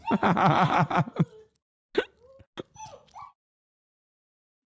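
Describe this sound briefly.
A man laughing into a close microphone in three bouts of quick, rapid-fire pulses.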